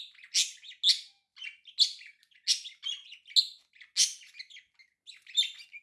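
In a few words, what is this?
budgerigar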